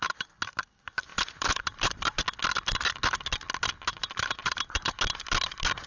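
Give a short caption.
Rapid, continuous rattling and scraping handling noise from a dog-worn pet camera rubbing against the Jack Russell terrier's fur as the dog moves.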